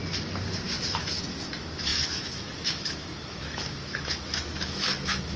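A cat pawing at and biting a small object on a concrete floor: irregular light clicks and scratches, several in quick succession around the middle.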